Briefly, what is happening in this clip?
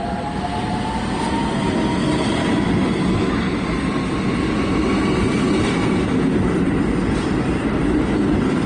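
NYC subway Q train accelerating out of the station: the traction motors' electric whine rises steadily in pitch while the rumble of the cars and wheels on the rails grows louder as the train speeds past.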